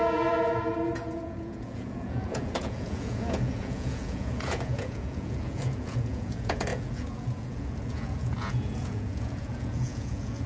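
Metal kebab skewers clinking against each other and the grill's metal edge as chicken skewers are turned over a charcoal grill: several sharp, separate clinks over a steady low hum. A loud, steady, horn-like tone ends about two seconds in.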